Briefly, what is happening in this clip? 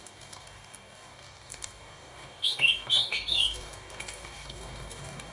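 A bird chirping.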